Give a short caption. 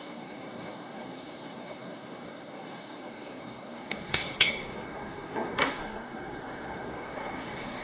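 Steel knife blade being ground by hand on a large water-cooled rotating grinding wheel: a steady wet rasp of steel on stone.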